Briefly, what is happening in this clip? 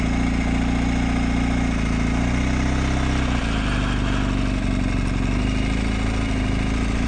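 BMW GS Adventure motorcycle engine running steadily on the move.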